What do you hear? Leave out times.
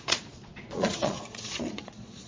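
Sheet of origami paper rustling and crinkling as hands flatten it out and press its creases, with scattered short crackles.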